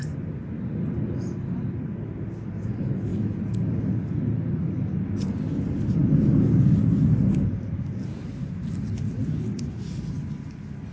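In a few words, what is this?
background voices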